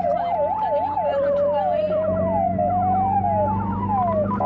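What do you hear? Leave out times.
Police car siren cycling through its patterns.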